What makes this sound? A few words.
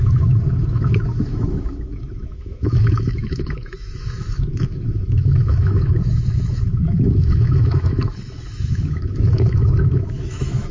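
underwater water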